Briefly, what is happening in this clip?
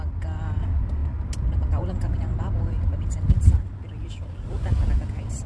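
Steady low rumble of a car heard from inside the cabin, with a few light clicks.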